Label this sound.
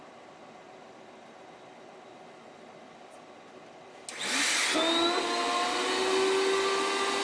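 vacuum motor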